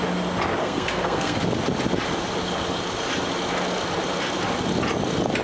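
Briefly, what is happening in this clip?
An amusement-ride vehicle moving steadily along its track, a continuous rolling rumble with a few light clicks.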